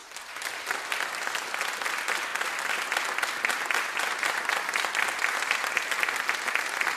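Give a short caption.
Audience applauding: a short silence.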